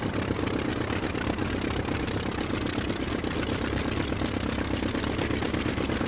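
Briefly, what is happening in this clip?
Small electric motor of a homemade spinning-spring toy running steadily.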